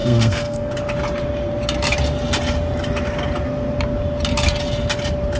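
Coins fed one at a time into a vending machine's coin slot, clinking and clicking as they drop through the coin mechanism. Under it runs a steady tone, and a low thump comes near the start.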